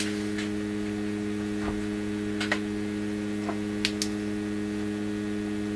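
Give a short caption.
Steady electrical mains hum with several evenly spaced overtones from the powered tube radio and bench test gear.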